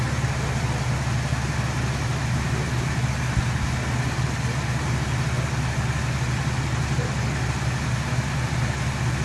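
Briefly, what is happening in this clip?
Vehicle engine idling steadily, a low even hum.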